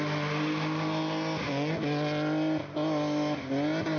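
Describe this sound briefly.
BMW E30 M3 rally car engine at high revs through a hairpin.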